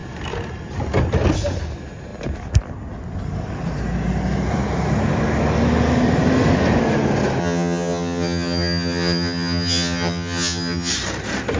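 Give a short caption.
Automated side-loader garbage truck at work.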